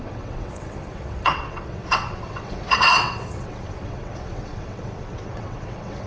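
A metal spoon clinking against a small glass bowl: two sharp ringing clinks about a second and a half and two seconds in, then a louder double clink about three seconds in, as ginger-garlic paste is knocked off into the pot.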